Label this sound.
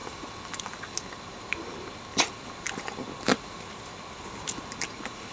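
cat chewing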